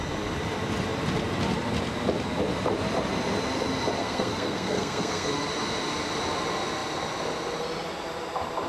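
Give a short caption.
A passenger train running along the platform, with a continuous steady high whine and squealing wheels and the clatter of wheels on the rails.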